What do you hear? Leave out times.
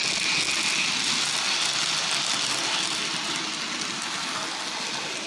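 N gauge model train running round the layout: a small motor whine over the noise of wheels on the track.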